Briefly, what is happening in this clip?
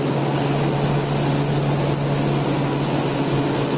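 Small propeller aircraft's engine running steadily and loudly, with its pitch shifting slightly a few times.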